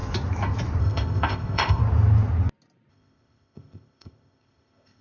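Ratchet wrench clicking as it works a 12 mm brake caliper bolt loose, a sharp metallic click about every half second over a low steady hum. The sound cuts off abruptly about two and a half seconds in, leaving a few faint clicks.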